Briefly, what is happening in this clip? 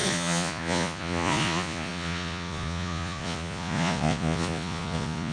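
Several youth mini dirt bikes racing past on a dirt trail, their engines revving hard, with the pitch climbing and dropping again and again as riders work the throttle and shift through the turns.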